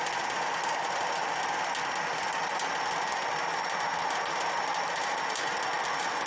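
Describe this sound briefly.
Thin stream of tap water running steadily from a kitchen faucet into a stainless steel sink.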